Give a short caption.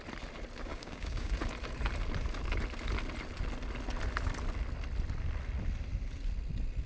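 Mountain bike riding over rocky dirt singletrack, with wind buffeting the GoPro Hero4's microphone as a steady low rumble. The tyres roll over gravel and stones, and the bike rattles and clatters in many small knocks over the bumps.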